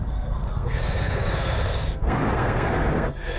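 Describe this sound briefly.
Heavy breathing close to the microphone from a motorcyclist who has just come off his bike: three long breaths in a row, over a low steady rumble.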